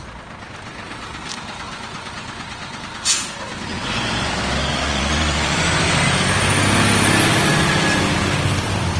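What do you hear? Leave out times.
Rubbish truck pulling away.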